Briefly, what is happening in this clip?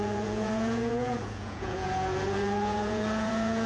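Mazda RX-7 race car's rotary engine at full racing speed.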